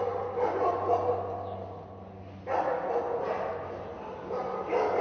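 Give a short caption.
Dogs barking again and again, each bark echoing in a large hall, over a steady low hum.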